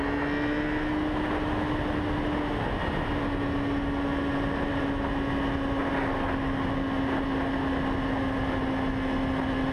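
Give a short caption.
Motorcycle engine heard from the bike itself at speed, with wind rush over the microphone.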